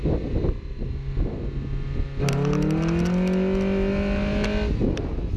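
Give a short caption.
Mazda Miata's four-cylinder engine being driven hard on a dirt road.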